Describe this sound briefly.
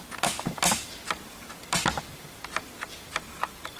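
A run of sharp clicks and taps from handling the camera.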